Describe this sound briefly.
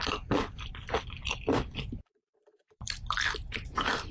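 Close-miked crunching of battered deep-fried anchovies being bitten and chewed: a dense run of crisp crackles.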